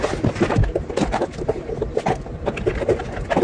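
Long cardboard product box being handled, turned over and opened by hand: irregular taps, knocks and scrapes on the cardboard, with a brief scrape right at the start.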